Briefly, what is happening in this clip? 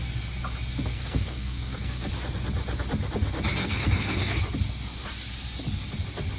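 Open-cell spray foam gun hissing as it sprays foam.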